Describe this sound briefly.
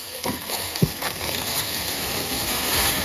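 Black plastic bag rustling and crinkling as a deer quarter is packed into it.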